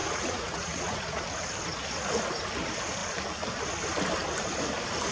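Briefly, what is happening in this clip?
The Rapti river flowing past the bank with a steady rushing sound.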